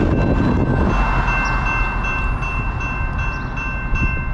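Railroad grade-crossing warning bell ringing steadily and rapidly, over a continuous low rumble.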